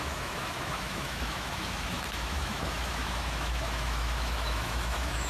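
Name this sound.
ambience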